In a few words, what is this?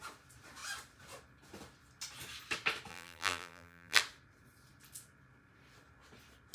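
handling objects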